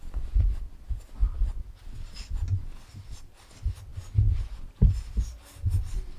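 Hands stuffing polyester fiberfill into a crocheted amigurumi piece of chunky blanket yarn: soft rustling and rubbing with irregular low thumps as the piece is squeezed and pressed.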